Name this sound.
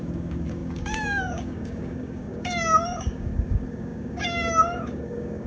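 cat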